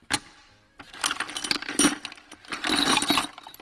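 Loose metal engine parts (pushrods, bolts and small brackets) clattering and clinking in a plastic bucket as a hand rummages through them: a sharp click near the start, then two longer bursts of clatter.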